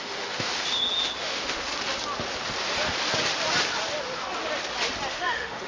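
Players shouting and calling out across an outdoor football pitch over a steady background of wind and ambient noise, with a few faint knocks of the ball being kicked.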